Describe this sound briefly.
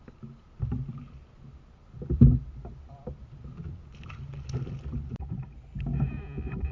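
Water slapping and knocking against a plastic kayak's hull, irregular low thumps with small clicks between them.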